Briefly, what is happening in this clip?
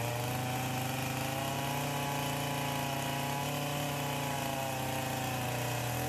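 Stihl 660 two-stroke chainsaw running at high revs as it cuts into a paulownia log, its pitch wavering under load.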